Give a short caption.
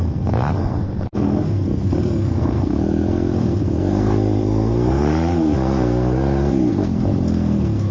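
Pit bike's small single-cylinder four-stroke engine running under load while being ridden, heard close up from the rider's helmet. Its pitch rises and falls with the throttle.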